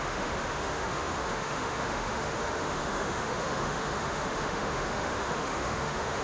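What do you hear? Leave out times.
Steady rushing of fast, turbulent stream water, with water spilling over a small weir just upstream.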